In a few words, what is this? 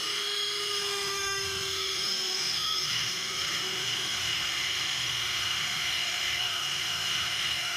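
rotary tool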